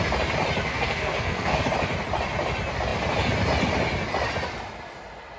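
Howrah Rajdhani express passing at about 135 km/h, its coaches rushing by with wheels clattering over the rail joints. The noise drops off sharply about five seconds in as the end of the train goes by, leaving a fading rumble.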